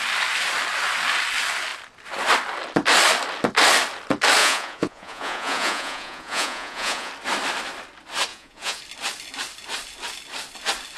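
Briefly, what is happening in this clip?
Dried beans and grains rattling on a woven bamboo winnowing tray as it is shaken in long dense stretches, broken by separate sharp swishes of tossing.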